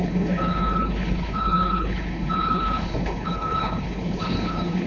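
Articulated lorry's reversing alarm beeping steadily, one single-tone beep about every second, over the low hum of the lorry's engine running.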